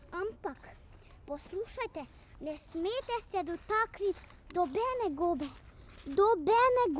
Trije ribniki, Podova, Slovenia - lecture: on mushrooms
short lecture on mushrooms while walking on a path through reeds